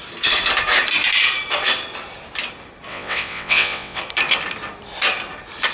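Steel chain rattling and clinking against a tubular steel field gate as it is wrapped round the gate and post and fastened: a run of jangles and metal knocks, busiest in the first two seconds, with one sharp clank near the end.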